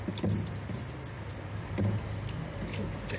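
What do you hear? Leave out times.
Hands washing raw mutton pieces in a steel bowl: wet handling of the meat with a few short knocks, over a low steady hum.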